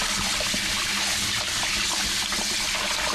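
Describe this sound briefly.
A raw octopus being kneaded and rubbed with salt to scrub off its slime: irregular wet squelching and slapping.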